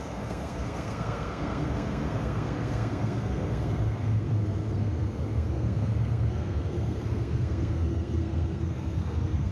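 MTR Tsuen Wan Line M-Train (Metro-Cammell electric multiple unit) running through an underground station without stopping, heard from behind platform screen doors. Its low rumble of wheels and running gear grows louder over the first few seconds as it approaches, then holds steady as the cars pass.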